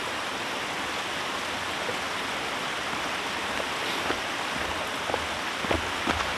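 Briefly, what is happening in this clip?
Steady, even rushing noise of running water.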